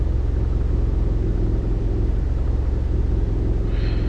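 Steady low background hum and rumble, even throughout, with no distinct events.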